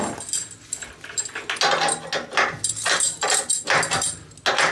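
Open-end wrench clinking against the brass nut of the main burner gas tube as it is tightened into a water heater's gas control valve. It starts about one and a half seconds in as a series of sharp metallic clicks, several a second.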